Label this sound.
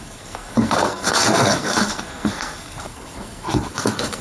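tape peeling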